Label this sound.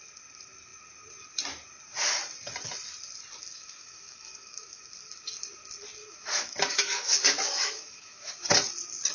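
spatula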